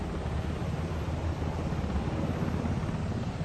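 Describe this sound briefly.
UH-60M Black Hawk helicopter hover-taxiing close by, its rotor beating steadily over the turbine noise.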